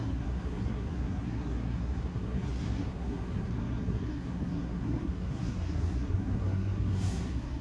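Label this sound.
kitten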